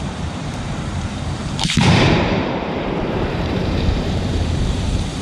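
A single shot from a Remington .308 rifle about two seconds in: a sharp double crack, then an echo fading away over about a second.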